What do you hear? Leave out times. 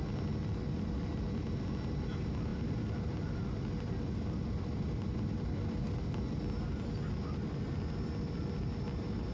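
Steady cabin noise of a Boeing 737-300 airliner descending: a loud, even roar of engines and rushing air with a constant hum running through it.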